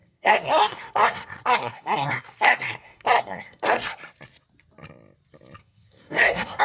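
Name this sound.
dog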